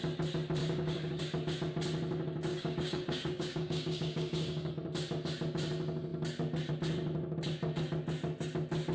Baixi, Tongxiao Township 苗栗縣 - Traditional temple fair
Matsu Pilgrimage Procession, Crowded crowd, Fireworks and firecrackers sound
Miaoli County, Tongxiao Township, March 2017